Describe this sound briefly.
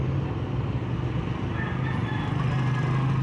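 Motorcycle engine running steadily.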